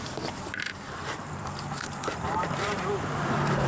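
Outdoor background with faint voices talking at a distance, scattered light clicks and taps, and a low steady hum near the end.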